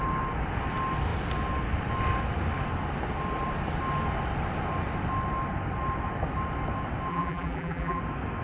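US&S mechanical railroad crossing bell ringing, its evenly spaced strokes giving a clear single tone over a steady low rumble. The bell is in healthy working order.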